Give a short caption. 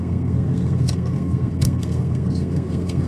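Carving knife paring basswood: irregular short crisp clicks and scrapes of the blade shaving off chips. A steady low hum runs underneath.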